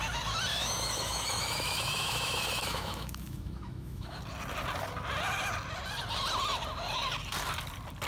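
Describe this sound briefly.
Electric RC monster truck driven in repeated throttle bursts on loose gravel: the motor whines, rising and falling in pitch with the throttle, while the tyres spin and scrape through the stones, with short pauses between runs.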